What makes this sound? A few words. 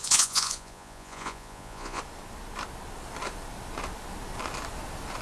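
potato chip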